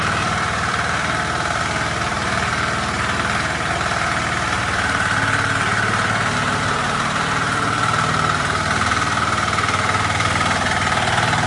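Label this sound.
tractor engine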